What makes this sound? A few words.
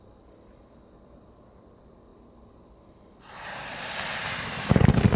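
thermite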